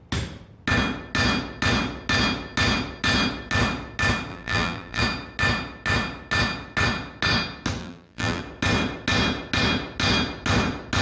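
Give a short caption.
Blacksmith's hand hammer forging red-hot iron on an anvil: a few light taps.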